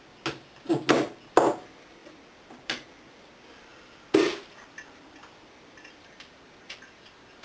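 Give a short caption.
Kitchen knife cutting thistle root against a plastic cutting board.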